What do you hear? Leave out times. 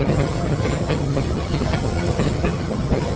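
Former Union Pacific caboose rolling along the track: a steady rumble and rattle of the car with its wheels clicking over the rails.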